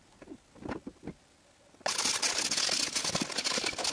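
A frozen-over car windshield being cleared of ice: a few soft knocks, then about halfway in a loud, harsh, hissing-scraping noise starts suddenly and runs for about two seconds before stopping.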